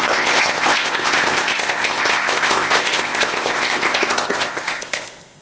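Audience applauding: dense clapping that starts at once and dies away about four and a half seconds in.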